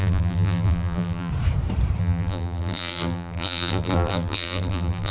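Ratchet wrench clicking in three short bursts while a new car battery is bolted in.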